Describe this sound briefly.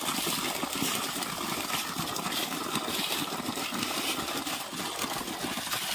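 A steady stream of water gushing from a solar submersible pump's outlet pipe and splashing onto dry leaves and bare ground.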